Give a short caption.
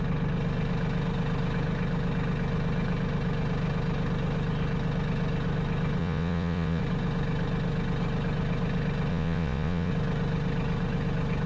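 Mahindra 1626 compact tractor's diesel engine running steadily under a mowing load.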